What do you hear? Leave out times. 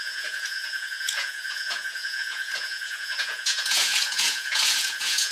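Steel spoon clicking and scraping against a steel bowl of dry puffed rice (muri).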